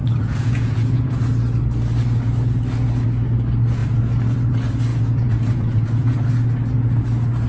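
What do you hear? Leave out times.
A steady low hum throughout, with soft chewing and the rustle of a paper napkin as hands are wiped.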